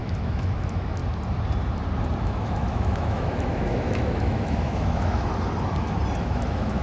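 Street traffic going by: a steady low rumble of tyres and engines that swells as vehicles pass, with the light tapping of footsteps on a concrete sidewalk.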